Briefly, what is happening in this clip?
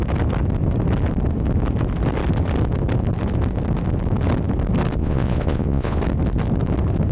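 Steady wind buffeting the microphone at riding speed on a moving maxi-scooter, over a constant low rumble of engine and road.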